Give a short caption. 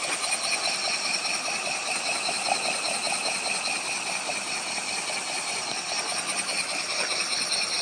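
Model steam engine running fast and steady on live steam: a rapid, even clatter of exhaust beats and moving parts over a constant hiss of escaping steam.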